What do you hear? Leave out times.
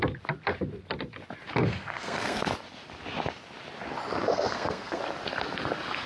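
Wide-bladed kayak paddle stroking through calm water, the blade dipping in and pulling back with splashing and dripping that swells and fades with each stroke.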